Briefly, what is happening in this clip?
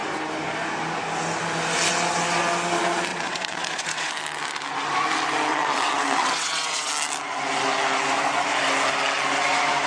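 Compact race car engines running hard around the track, their pitch rising and falling as the cars accelerate and back off through the turns.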